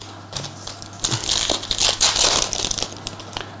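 Crinkling and rustling from trading cards and foil pack wrappers being handled, with many small clicks. It is faint at first and loudest in the middle couple of seconds.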